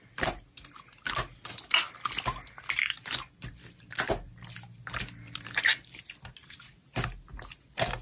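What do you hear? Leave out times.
Clear slime being stretched, folded and squished by hand, with a dense, irregular run of sharp wet clicks and pops.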